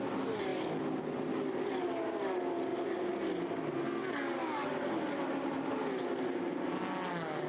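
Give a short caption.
A continuous stream of GT and touring race cars passing at speed, many engines overlapping. Each one's pitch drops as it goes by, while others climb as they accelerate through the gears.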